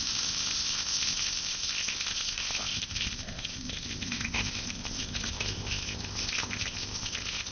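Hot oil in an iron karahi sizzling steadily with many small pops and crackles as batches of fried fish drain on a perforated skimmer held just above it; the fish has finished its second fry.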